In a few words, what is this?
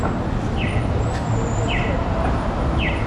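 crosswalk signal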